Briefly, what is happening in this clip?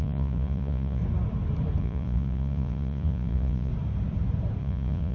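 521-series electric multiple unit heard from inside the cabin while running: a steady low rumble of wheels and running gear on the track, with a faint thin whine held underneath.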